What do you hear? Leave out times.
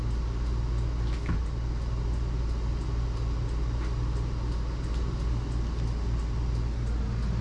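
Steady low drone of the motorhome's onboard generator running.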